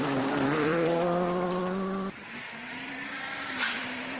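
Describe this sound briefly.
Small rally cars, a Ford Fiesta and a Peugeot 208 among them, driven hard one after another on a loose gravel stage. The engines rev high and drop again and again as the drivers shift and brake into the corner, with gravel and stones spraying under the tyres. The sound changes abruptly several times as one car gives way to the next.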